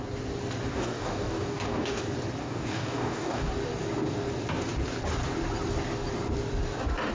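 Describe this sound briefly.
Scattered knocks and clatters of household things being moved and handled during a search, over a faint steady hum.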